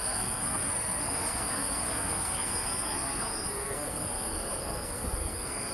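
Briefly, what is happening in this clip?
Insects trilling steadily in a high, fast pulse.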